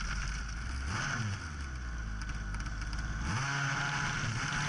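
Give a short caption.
Onboard sound of a radio-controlled buggy's small engine, revving up and down again and again as the car is driven, with a steady rushing noise of grass and air over it.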